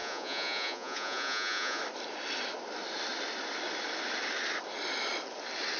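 A man blowing on a glowing char cloth ember held up to his mouth, a series of long breathy blows with short pauses between them, to coax it into flame.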